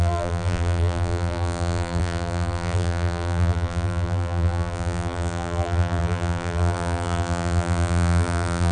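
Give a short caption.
Steady low rumble of a motorbike being ridden slowly, engine and road noise at an even level, with faint voices of people along the street.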